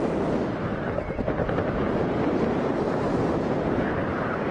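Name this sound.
wind noise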